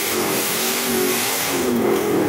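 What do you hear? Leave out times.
Shelby GT500 Mustang's supercharged V8 revving up and down over and over during a burnout, its rear tires spinning on the pavement in a loud hiss.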